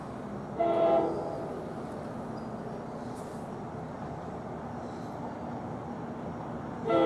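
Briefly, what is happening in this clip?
Locomotive air horn sounding the grade-crossing signal as a train approaches.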